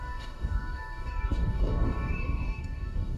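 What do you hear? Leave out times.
Wind chime ringing.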